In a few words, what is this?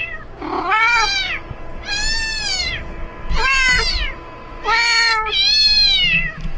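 cat meow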